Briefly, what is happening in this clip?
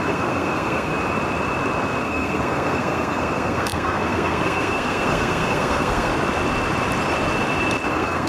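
Steady rush of river water running over rocks and rapids, with a thin, steady high-pitched whine running through it.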